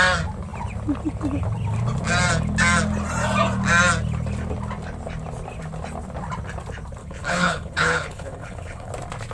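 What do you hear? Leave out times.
Domestic geese honking repeatedly in bursts of calls.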